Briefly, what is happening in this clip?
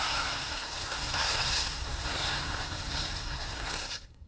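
Rushing wind on the camera microphone and edges scraping over packed, groomed snow on a fast downhill run, swelling and easing with the turns.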